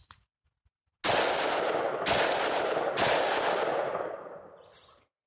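Tromix-modified Saiga-12 semi-automatic 12-gauge shotgun firing three rapid shots about a second apart, very loud close to the gun, the blasts running together and echoing away over about two seconds.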